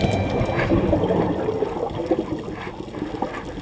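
Underwater bubbling and rushing from a scuba diver's exhaled bubbles and the water around the camera, with soft surges and slowly fading.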